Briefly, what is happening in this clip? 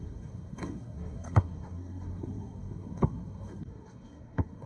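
Basketball bouncing on hard dirt ground: sharp single thuds at irregular intervals.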